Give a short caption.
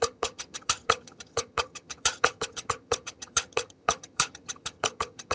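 A pocket cajón, a small handheld wooden cajón, played with the fingers in a samba groove with a variation: a fast, steady run of crisp wooden taps with louder accents. It is played with its sound hole facing backwards, which changes its timbre.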